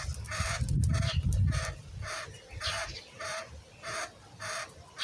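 Javan myna giving a run of short, harsh calls, about two a second, which its owner hears as whimpering from the cold after a bath. A low rumble underlies the first two seconds.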